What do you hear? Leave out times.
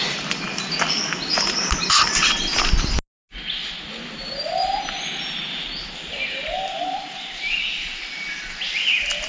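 Rainforest birds calling.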